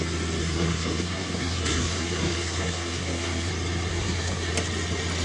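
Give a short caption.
Crawler bulldozer's diesel engine running steadily with a deep, even hum, and a few brief high squeals now and then.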